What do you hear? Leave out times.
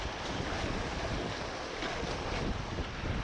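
Sea waves washing and splashing against shoreline rocks, with wind rumbling on the microphone.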